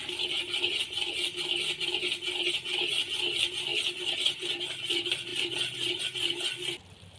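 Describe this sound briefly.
Brown sugar syrup bubbling and sizzling steadily in a hot wok, with a metal spatula rattling against the pan.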